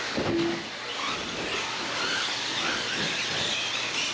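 Electric radio-controlled trucks racing: a steady mix of motor whine and tyre noise with rising and falling squeals. Two short beeps sound, about half a second in and near the end.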